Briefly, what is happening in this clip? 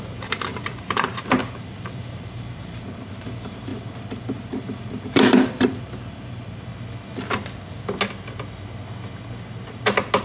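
Hands handling and wiping a mower's plastic engine shroud and working a screwdriver on it: scattered light clicks and taps.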